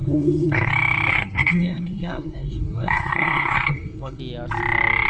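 A frog croaking: three calls, each a fast rattling pulse lasting up to about a second, with gaps of a second or so between them.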